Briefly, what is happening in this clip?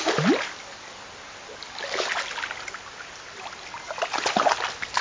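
A hooked fallfish splashing at the stream's surface as it is played on the line, in three bouts.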